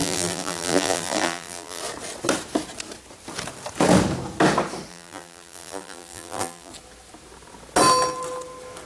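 Packing being handled: cardboard rustling and wooden and metal parts knocking and clicking. Near the end a metal part clangs loudly and rings on in a steady tone.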